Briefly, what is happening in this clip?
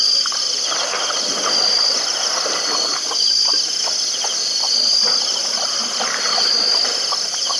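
Night insect chorus: crickets trilling steadily.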